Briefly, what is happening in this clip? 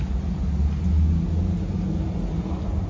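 Steady low rumble of a car idling, heard from inside the cabin, with a few faint clicks from eating.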